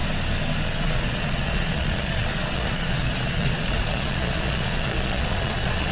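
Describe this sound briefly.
Portable butane gas stove burning steadily under a stainless steel pot of water at a rolling boil, a steady low rumble with bubbling.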